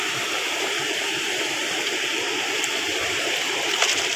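Steady, even hiss of heavy rain falling, with a few light knocks near the end.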